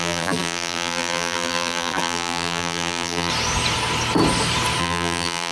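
Three sharp knocks over a steady outdoor hiss, the loudest about four and a half seconds in: a freshly caught small black bass flopping and landing on a dry dirt bank.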